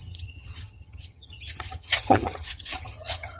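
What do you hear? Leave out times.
A kitchen knife slicing kernels off a corn cob, with many short crisp cutting clicks as the blade works down the cob.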